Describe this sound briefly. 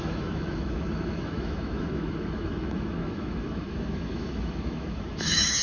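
A 1 kW handheld laser welder welding 2 mm aluminium.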